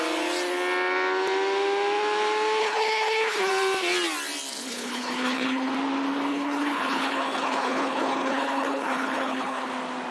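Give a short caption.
Several motorcycles riding past one after another, engines revving up through the gears.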